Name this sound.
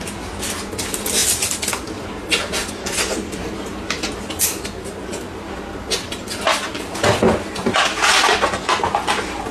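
eating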